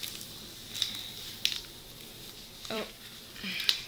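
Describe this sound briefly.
Diamond painting canvas and its backing sheet crinkling and rustling as they are flipped over and rubbed and pressed flat by hand, with scattered light taps and rubs, to work out air bubbles.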